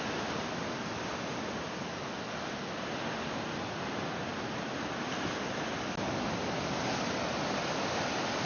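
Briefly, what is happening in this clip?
Caribbean Sea surf breaking against the shore: a continuous rush of waves and foaming white water.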